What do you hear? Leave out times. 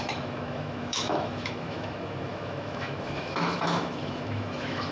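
A metal spoon clinking and scraping against a non-stick wok while ketchup is stirred into hot oil, in irregular clacks.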